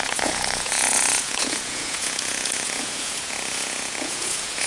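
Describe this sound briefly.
Young calico kitten purring faintly, with a few sharp clicks and rustles scattered through.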